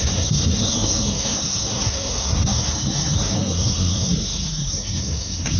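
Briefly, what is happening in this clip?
Steady high-pitched insect drone, summer insects, over a low rumble on the microphone, with a few soft knocks.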